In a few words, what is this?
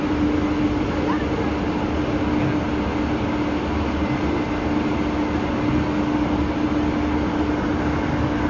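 fire engine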